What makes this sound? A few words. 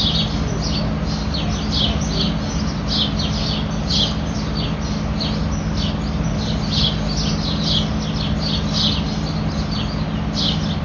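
bird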